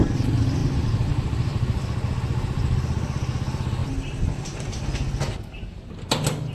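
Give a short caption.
Honda Pridor motorcycle's small single-cylinder engine running under way.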